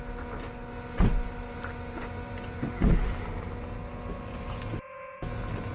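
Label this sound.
hum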